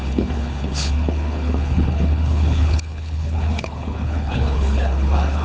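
Steady low rumble of wind on the camera microphone outdoors in the snow, with a couple of short sharp knocks.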